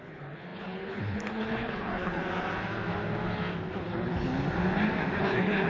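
Race car engine of a small hatchback (class up to 1800 cc) approaching under power, getting steadily louder, its revs rising and dipping as it is driven through the course.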